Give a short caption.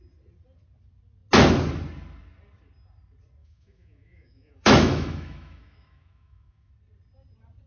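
Revolver shots in an indoor range: about eleven single reports, each with a short ringing echo off the walls.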